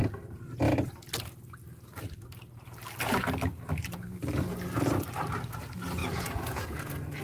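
Wet trammel net being pulled hand over hand aboard a small fishing boat: irregular swishing rustles with seawater dripping and splashing, over a low steady hum.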